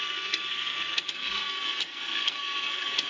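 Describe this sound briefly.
Portable bandsaw with a 3/4-inch, 18-tooth blade running at slow speed, cutting through a stainless steel plate under its own feed: a steady motor and blade whine over a cutting hiss.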